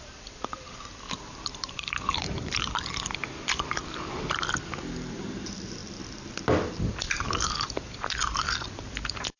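Close-miked mouth sounds of someone biting into and chewing an edible glue stick: many short clicks and smacks of lips and teeth, with the mouth right at a clip-on microphone.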